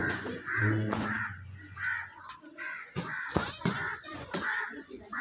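Crows cawing over and over, short harsh calls at about two a second.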